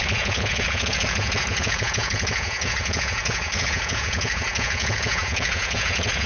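1999 Ultra custom chopper's air-cooled V-twin engine idling steadily, a loud, even low rumble with a light clatter on top.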